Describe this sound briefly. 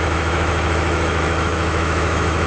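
A boat's engine running steadily while the boat is under way at sea: a continuous, even low drone.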